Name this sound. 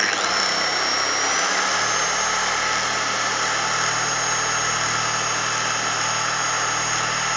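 car polisher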